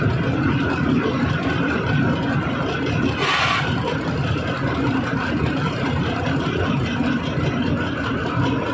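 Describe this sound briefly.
A diesel engine running steadily at idle.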